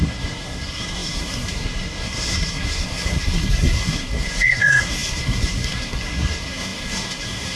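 Wind buffeting the camera microphone: a steady, fluttering low rumble in the forest, with one short high chirp about four and a half seconds in.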